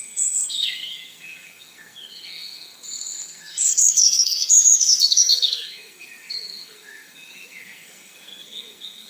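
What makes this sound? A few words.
birds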